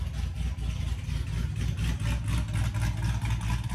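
Supercharged 6.2 L LT4 V8 of a C7 Corvette Z06 idling steadily, a low even pulsing rumble.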